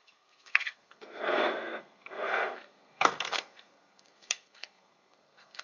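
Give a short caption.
Kitchen food-prep handling.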